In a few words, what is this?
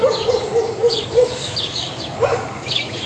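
birds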